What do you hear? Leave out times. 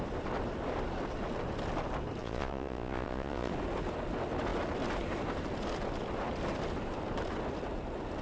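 Steady riding noise from a Honda Beat scooter moving through traffic: its small engine and tyres on the road, mixed with wind rushing over the microphone.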